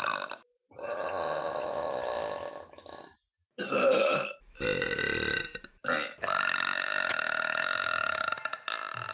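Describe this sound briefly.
A rapid series of women's burps from different recordings, one after another.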